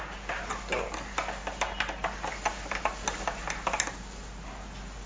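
Light, irregular clicks and taps of kitchenware, several a second, which die away about three and a half seconds in.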